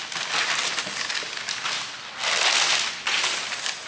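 Clear plastic packaging bag crinkling and rustling as a rear diffuser is pulled out of it, with a louder surge of rustling about two and a half seconds in.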